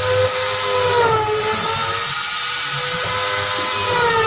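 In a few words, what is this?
trim router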